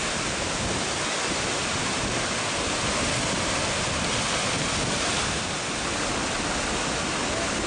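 Ocean surf: a steady, unbroken wash of breaking waves, with wind on the microphone.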